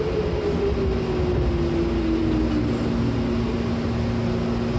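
Electric commuter train's motor whine falling steadily in pitch as the train slows, then holding a steady low hum from about three seconds in, over the rumble of the running gear inside the carriage.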